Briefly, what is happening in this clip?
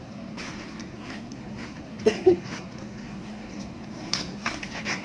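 Plastic fork and spoon clicking and scraping in paper food boxes, with paper wrappers rustling.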